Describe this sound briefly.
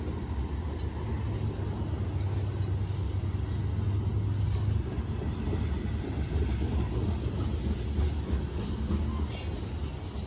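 Freight train's tank cars rolling past: a steady rumble of steel wheels on rail that swells and eases slightly, with a few sharp clicks from the wheels.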